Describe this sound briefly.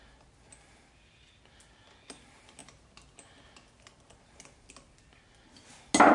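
Hand tools and engine parts clinking as a socket wrench works the cylinder-head nuts of a small Honda-clone motorcycle engine.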